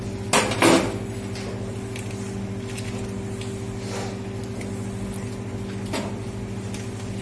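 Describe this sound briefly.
Scattered clanks and knocks of a steel cooking pot and utensils on a gas range's metal grate.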